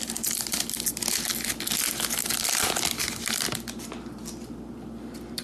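Foil wrapper of a 2021 Panini Score football card pack being torn open and crinkled by hand, crackling densely for about four seconds, then going much quieter as the cards are slid out.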